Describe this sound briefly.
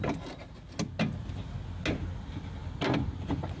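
Irregular clicks and knocks, about seven of them, of the hard plastic and metal parts of a BMW E46 door's window regulator being pushed and handled as a retaining pin is pushed out inside the door.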